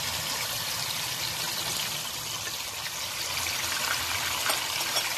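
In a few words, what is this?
frying food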